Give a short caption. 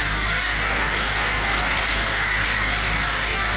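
Burning travel trailer and brush: a steady rushing noise with a few faint crackles, over the steady low rumble of an idling vehicle engine.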